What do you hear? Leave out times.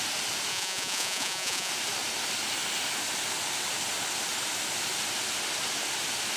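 Small forest waterfall pouring into a rocky pool: a steady rushing hiss of falling water.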